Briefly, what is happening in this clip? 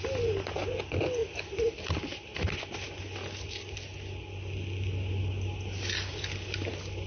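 Leaves brushing against a handheld phone and its handling noise.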